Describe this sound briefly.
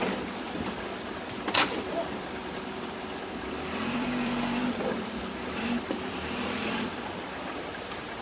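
Small Suzuki Jimny 4x4 engine running as it crawls slowly over boulders in a rocky stream bed, its note rising in short spells.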